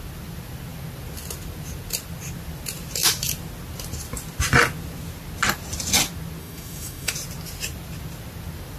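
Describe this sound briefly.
Small scissors snipping thin grey cardboard, cutting a small square into triangles: a scattered series of quiet, sharp snips.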